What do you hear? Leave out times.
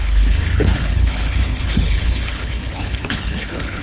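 Wind rumbling on the microphone.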